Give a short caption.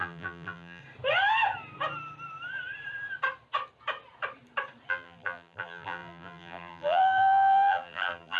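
A man laughing hysterically.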